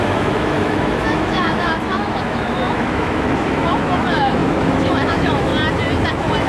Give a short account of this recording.
in front of the Bus stop, One girl is using the phone with a friend complained the weather is very hot, Sony ECM-MS907, Sony Hi-MD MZ-RH1